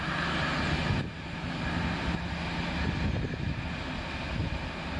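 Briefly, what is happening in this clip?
DB class 218 diesel-hydraulic locomotive pulling away, its diesel engine giving a steady low drone that grows fainter.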